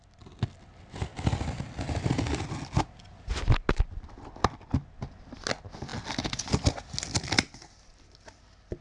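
A knife blade cutting through packing tape on a cardboard box: scratchy tearing and scraping with many sharp clicks and knocks as the cardboard is handled. It starts about half a second in and eases off near the end.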